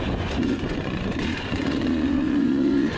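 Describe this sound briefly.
Enduro motorcycle engine revving hard and easing off again and again, its pitch climbing and dropping as the rider accelerates and shifts.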